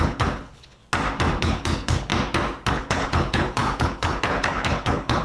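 Metal meat mallet pounding chicken breast through plastic wrap on a wooden cutting board to flatten it: a rapid run of dull strikes, several a second, with a short break about half a second in.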